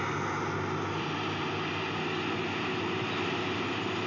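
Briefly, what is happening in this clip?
Liugong B320 crawler bulldozer's diesel engine running steadily under load as the dozer pushes soil with its blade.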